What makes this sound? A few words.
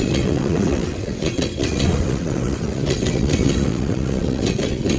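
freight train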